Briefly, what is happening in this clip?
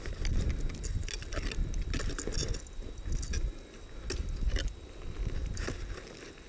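Ice axes striking and scraping snow-covered rock.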